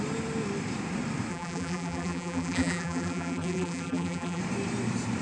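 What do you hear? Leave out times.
Steady road and engine noise inside a moving car's cabin, tyres running on a wet, slushy road.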